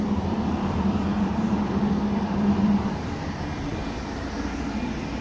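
A bus in motion, heard from inside the cabin: steady engine and road rumble. A low hum runs under it and stops about two and a half seconds in.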